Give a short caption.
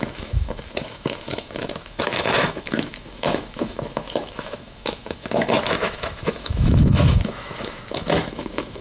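Silver duct tape being cut with a small knife blade and peeled off a taped-up package: irregular crinkling, tearing and scraping, with a few dull knocks.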